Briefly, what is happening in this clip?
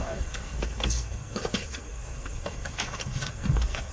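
Tarot cards being handled and dealt: a run of irregular sharp clicks and light slaps as cards are flipped and laid down.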